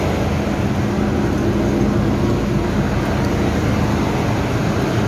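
Steady hum of an MTR M-Train standing at the platform with its doors open: a continuous low drone carrying a couple of faint steady tones.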